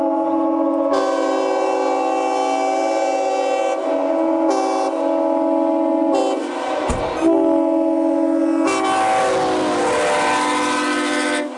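General Electric five-tone air horn sounding one long chord of several notes, its notes dropping out and coming back in several times, with a brief break about seven seconds in. Over the middle stretch a hiss of rushing air rides on top of the chord.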